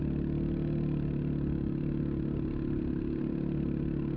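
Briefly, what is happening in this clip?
ATV engine running.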